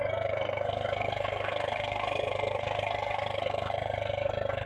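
Motorised outrigger boat's (bangka's) engine running steadily under way, with a fast, even pulse and a steady hum.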